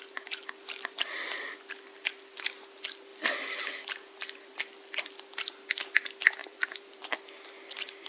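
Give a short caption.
A shih tzu chewing and crunching on a small piece of corn, with irregular sharp crunches and clicks of teeth.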